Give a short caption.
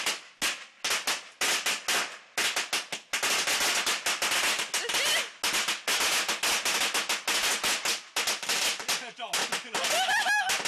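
A long string of firecrackers going off on the ground in a rapid, unbroken crackle of sharp bangs.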